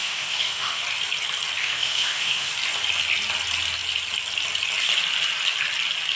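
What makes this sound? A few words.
frying fish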